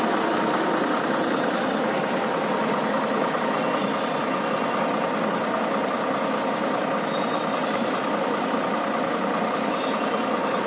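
Diesel engine of an Ashok Leyland TF1812 bus chassis idling steadily.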